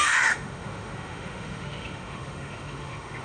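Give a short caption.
House crow cawing: short, harsh caws in quick runs of two to six.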